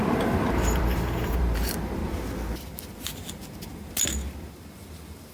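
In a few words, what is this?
lathe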